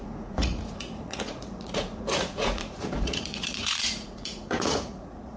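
A cardboard box being opened and handled with a utility knife: scrapes, rustles and light clicks of cardboard, packing tape and the plastic knife, with two louder scrapes about a second apart late on.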